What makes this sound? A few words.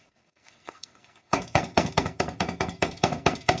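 immersion blender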